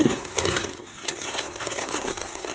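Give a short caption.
Paper gift wrapping crinkling and rustling as a child pulls it off a present, in quick irregular crackles.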